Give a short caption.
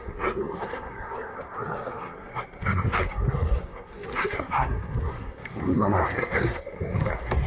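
A St. Bernard and a Rottweiler wrestling: dog growls and panting in rough spells.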